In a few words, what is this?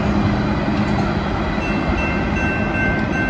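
crossing bell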